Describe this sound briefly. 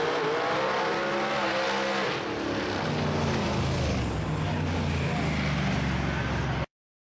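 Drag-racing car engines at full throttle, launching off the line and accelerating hard down the strip.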